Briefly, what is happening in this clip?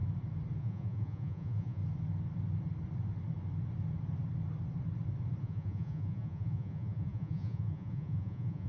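Steady low rumble that does not change, with a few faint brief ticks.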